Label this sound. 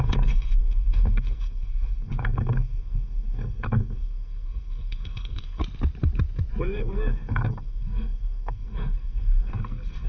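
paintball game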